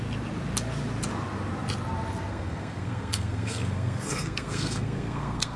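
Eating sounds: chewing and mouth noises as someone eats rice with chili, with a few light clicks of wooden chopsticks against a wooden rice bowl, over a steady low hum.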